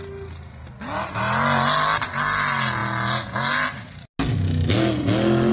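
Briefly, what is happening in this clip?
Mud-bog truck engines revving hard, the pitch repeatedly climbing and dropping as the trucks are thrown around on the track.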